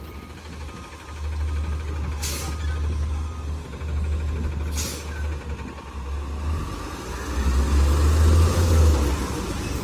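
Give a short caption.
Autocar ACX garbage truck with a Heil Rapid Rail automated side-loader: the engine runs and rises and falls as the truck drives and stops, with several sharp air-brake hisses.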